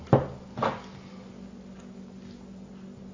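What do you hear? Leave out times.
A shrink-wrapped vinyl LP jacket being handled on a table: sharp knocks and taps as it is set down and turned over.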